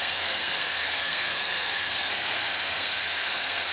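Bosch PBS 75A belt sander, clamped upright in a wooden frame, running steadily with a constant whirring hiss.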